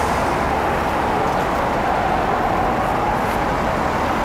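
Steady traffic noise at a busy city intersection: road vehicles running past, blending into an even, unbroken hum.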